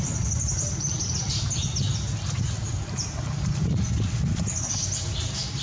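Small birds chirping in quick, high calls, thickest near the start and again near the end, over a steady low rumble.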